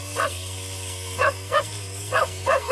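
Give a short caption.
Caged dogs barking over and over, in quick runs of several barks with short pauses between, over a steady low hum.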